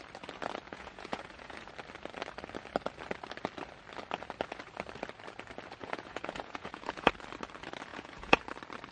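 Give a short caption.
Folding knife cutting vegetables on a wooden cutting board.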